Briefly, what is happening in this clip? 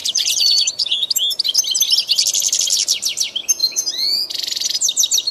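European goldfinch singing.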